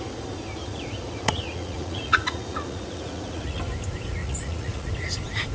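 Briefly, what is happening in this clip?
Wild turkeys gobbling and calling in short, scattered bursts.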